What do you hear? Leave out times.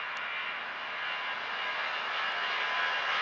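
Four-engine Airbus A340 jet airliner on its takeoff roll. The engines give a broad rushing noise with a faint steady whine in it, growing steadily louder as the aircraft passes.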